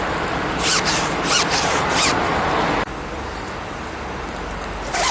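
Hoodie zips being run up and down by hand: a run of four quick zip strokes starting about half a second in, then a single stroke near the end. Steady outdoor background noise drops suddenly just past halfway.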